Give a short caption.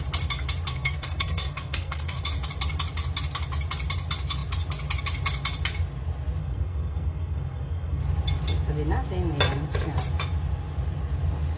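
Eggs being beaten with a utensil in a porcelain bowl.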